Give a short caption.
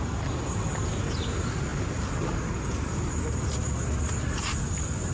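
Outdoor ambience: a steady low rumble with a faint, steady high-pitched tone above it and a few light clicks scattered through.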